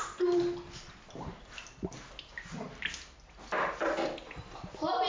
Hoetmar, Germany - Sounds of a new home...